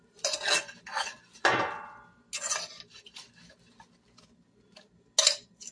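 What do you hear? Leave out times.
Brussels sprouts and potatoes being tossed around in a metal pot: short bursts of clattering and scraping against the pot.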